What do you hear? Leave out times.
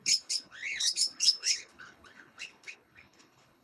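Small cage parrots (budgerigars and cockatiels) chirping in quick bursts of high, rapid chirps with short pauses between.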